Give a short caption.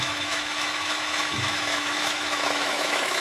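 A Robot 2001 toy robot's small electric motor and gearbox running with a steady whirr and hum on its first test run after repair.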